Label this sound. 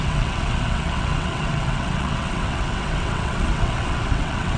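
engine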